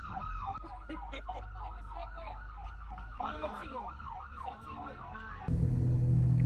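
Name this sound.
police siren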